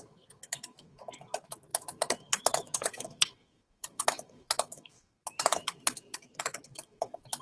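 Typing on a computer keyboard: a quick run of keystroke clicks, with a brief pause about halfway through.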